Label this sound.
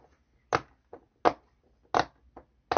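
pop it toy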